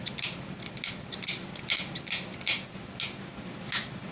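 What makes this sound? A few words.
folding knife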